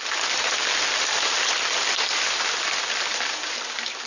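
Steady rain, an even hiss with fine crackle, easing off slightly toward the end.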